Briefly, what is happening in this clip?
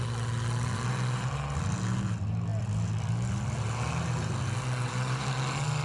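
Engines of several demolition derby compact cars running and revving together, loud and continuous, their pitch rising and falling.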